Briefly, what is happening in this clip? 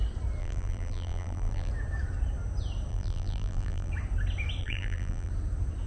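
Wild birds calling: many short, high notes that slide downward, repeated throughout.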